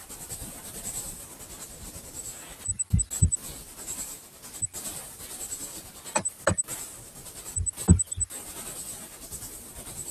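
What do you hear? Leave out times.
Steady faint hiss of an open computer microphone in a small room, with a thin high tone running through it. The hiss is broken by scattered soft knocks and clicks.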